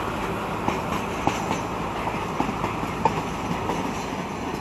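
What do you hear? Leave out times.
Goods train of covered freight wagons rolling past, its wheels clicking irregularly over the rail joints.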